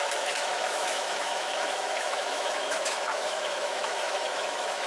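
Skewered battered food deep-frying in a wok of hot oil: a steady sizzling and bubbling, with a few clicks along the way.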